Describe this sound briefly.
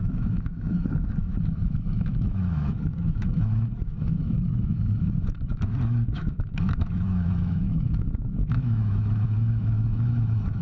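Mountain bike riding over a dirt trail, heard from a camera mounted on the bike: a steady low rumble from the knobby tyres rolling, rising and falling in pitch with speed, with frequent sharp rattles and knocks from bumps.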